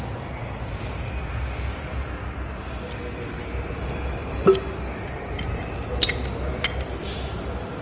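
Metal clinks of a motorcycle roller chain being worked onto the rear sprocket by hand: one sharp clank with a short ring about halfway through, then three lighter clicks, over a steady low background rumble.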